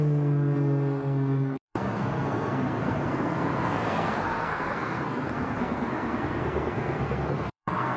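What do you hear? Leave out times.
Sports-car exhausts, loud, as cars accelerate past one after another with engines revving hard.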